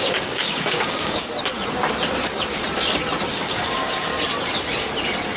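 Many small birds chirping, with a steady run of short, quick calls that sweep downward, over a steady high-pitched whine.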